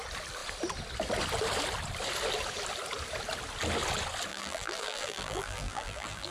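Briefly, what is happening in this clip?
River water rushing and splashing around a kayak moving through a fast current, with the dip and splash of paddle strokes now and then.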